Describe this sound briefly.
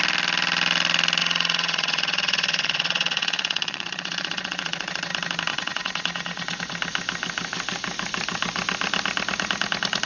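Jensen No. 60 toy steam engine.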